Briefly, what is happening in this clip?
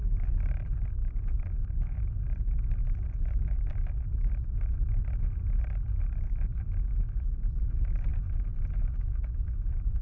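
Car driving slowly on a rough, patched lane, heard from inside the cabin: a loud, steady low rumble of tyres and engine, with frequent short knocks and jolts from the uneven surface.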